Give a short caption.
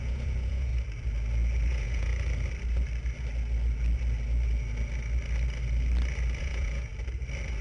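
Vintage snowmobile engine running while riding along.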